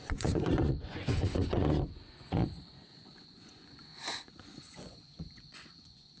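Loud rustling, knocking and a grunt-like burst close to the microphone for roughly the first three seconds, as a largemouth bass is landed by hand in a kayak. Fainter knocks follow.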